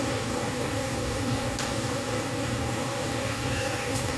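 A metal ladle stirring soup in an aluminium pot, with a single sharp clink against the pot a little under two seconds in, over a steady low rumble and hum.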